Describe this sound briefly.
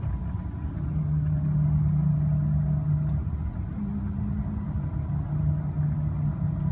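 Steady low rumble of a vehicle running.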